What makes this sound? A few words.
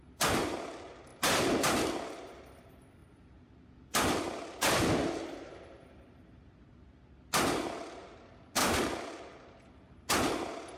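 handgun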